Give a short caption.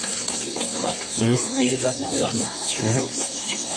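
A steady, high-pitched insect chorus that pulses in an even rhythm throughout, with people's voices talking underneath.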